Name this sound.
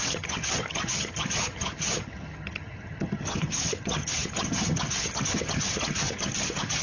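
air pump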